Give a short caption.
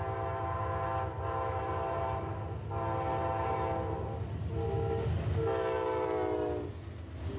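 Amtrak Auto Train passing at speed.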